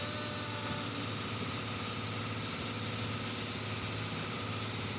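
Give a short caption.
Outrigger boat's engine running steadily under way, with the rush of water and spray along the hull.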